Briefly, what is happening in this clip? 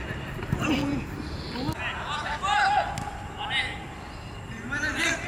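A football being kicked on a grass pitch: a few sharp thuds.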